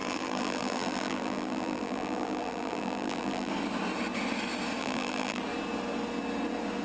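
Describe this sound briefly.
24-inch Rockford hydraulic shaper cutting metal: a steady machine drone with a constant hum.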